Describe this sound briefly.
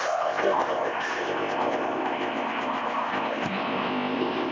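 Boeing 747SP's four Pratt & Whitney JT9D turbofans at take-off power as the jet climbs out overhead: a loud jet roar with a sweeping, phasing quality and a whine that falls in pitch as it passes.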